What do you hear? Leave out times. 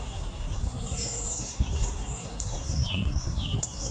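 Many small birds chirping and singing together.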